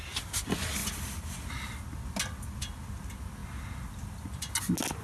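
Handling noise: a few light clicks, then one sharp knock about five seconds in, over a low steady rumble.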